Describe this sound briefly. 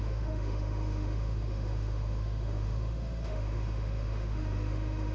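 JCB 3DX backhoe loader's diesel engine running steadily under load while the backhoe digs, with a handful of short metallic clanks and knocks from the working arm and bucket.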